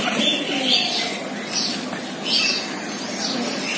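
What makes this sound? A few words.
pigeon wings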